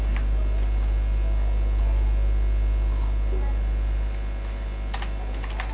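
Steady low electrical mains hum, with a few separate keystrokes on a computer keyboard as a word is typed slowly.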